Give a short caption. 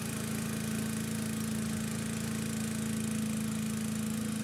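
Small river boat's engine running at a steady drone.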